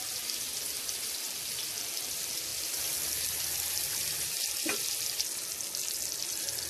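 Marinated mullet pieces shallow-frying in oil on a tawa: a steady, dense hissing sizzle with fine crackles. One short knock about four and a half seconds in.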